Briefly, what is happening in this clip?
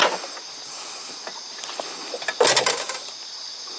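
A chorus of insects buzzing in a steady high drone, broken by a few short bursts of noise.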